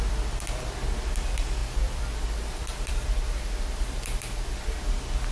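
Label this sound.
phone keypad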